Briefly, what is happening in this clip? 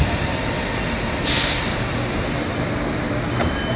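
CSR electric multiple unit at a station platform, its electrical equipment giving a steady hum.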